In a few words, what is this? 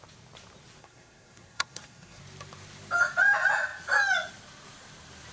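rooster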